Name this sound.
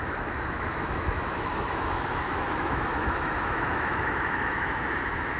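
traffic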